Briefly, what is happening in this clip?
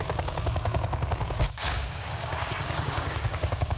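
Military helicopter flying low, its rotor chopping steadily and loudly throughout.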